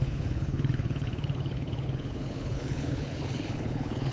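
A motor vehicle's engine running steadily close by, its low pitch unchanging, amid street traffic.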